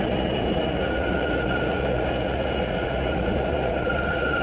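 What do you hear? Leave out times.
Freight train of box wagons rolling through a station, a steady rumble and clatter of wagon wheels on the rails.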